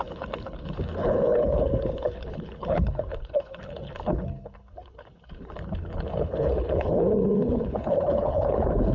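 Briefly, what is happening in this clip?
Muffled underwater rumbling and sloshing of water around a camera in its waterproof housing as a freediver swims, broken by scattered knocks and clicks.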